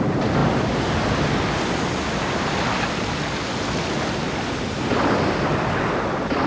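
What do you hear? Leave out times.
Naval battle sounds: a continuous rumble of explosions and gunfire, broken by several sudden heavier blasts of bombs and anti-aircraft shells.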